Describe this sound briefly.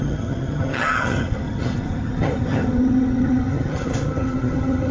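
Interior of a JR East 205 series electric train's motor car as it gets under way.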